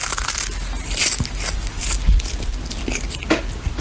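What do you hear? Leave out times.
A kitten chewing and crunching on a small whole fish, close to the microphone, in uneven crunchy bites.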